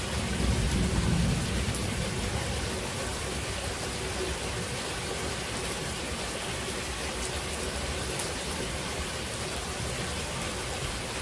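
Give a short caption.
Steady rain falling in a thunderstorm.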